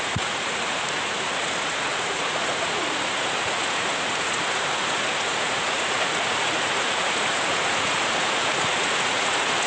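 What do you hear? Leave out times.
Steady tropical-forest ambience: an even hiss with a high, steady insect drone.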